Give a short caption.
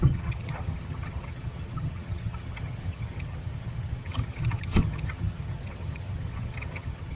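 Water sloshing and fizzing along the hull and outrigger of a Hobie Adventure Island sailing kayak moving slowly over calm water, over a steady low rumble. A few short low thumps stand out, like small waves slapping the hull.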